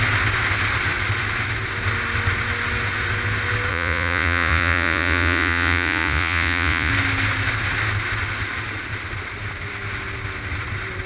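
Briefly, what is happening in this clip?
Motorcycle engine heard from on board, with heavy wind noise on the microphone.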